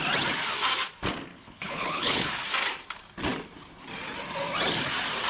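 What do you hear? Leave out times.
Arrma Outcast 8S RC stunt truck's brushless electric motor whining up and down in bursts of throttle as it drives and jumps on dirt. There are about four sharp thumps of it landing and bouncing.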